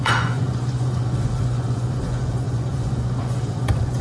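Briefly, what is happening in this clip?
Table-top handling sounds as a plastic lemon juice squeeze bottle is used and set down.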